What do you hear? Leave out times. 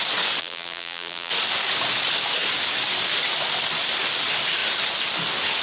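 Heavy hail falling with rain: a steady, dense hiss of countless small ticks as hailstones pelt pool water, stone paving and foliage.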